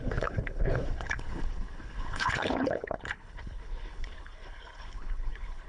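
Water sloshing and gurgling around a camera dipped in and out of shallow seawater. The loudest splash comes about two seconds in, followed by a quieter, muffled stretch while the camera is under the surface.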